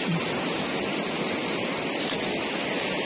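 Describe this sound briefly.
Flowing river water, a steady even rush.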